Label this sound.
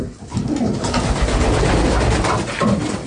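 pigeon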